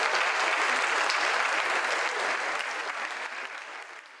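Audience applauding, steady at first and fading over the last second before cutting off.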